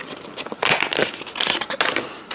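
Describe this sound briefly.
Sheet of origami paper crinkling as fingers fold and crease it: a string of small, crisp crackles.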